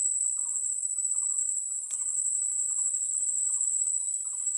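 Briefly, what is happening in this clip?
Steady, shrill insect chorus, cricket-like, running on without a break.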